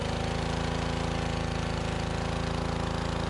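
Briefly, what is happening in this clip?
Gas pressure washer's small engine catching right after a pull start.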